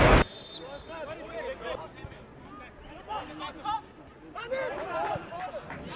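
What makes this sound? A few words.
voices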